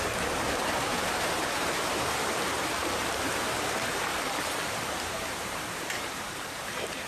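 Steady rushing noise like surf or churning water, with a low rumble beneath, slowly fading out near the end.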